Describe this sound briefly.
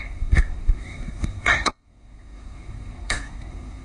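A small pointed tool scraping and crumbling pressed powder makeup (eyeshadow and blush) out of its compact, in long gritty stretches.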